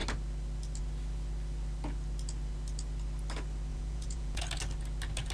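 Computer keyboard typing: a few isolated clicks, then a quick run of keystrokes near the end, over a low steady electrical hum.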